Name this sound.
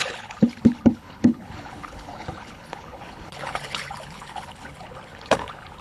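water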